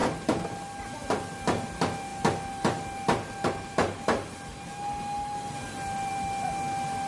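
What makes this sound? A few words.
hammer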